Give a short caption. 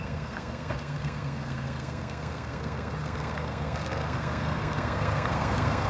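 VW Amarok 2.0 BiTDI twin-turbo diesel pickup driving slowly.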